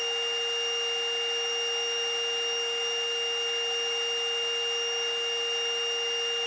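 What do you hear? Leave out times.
Shop machinery runs steadily with a constant whine.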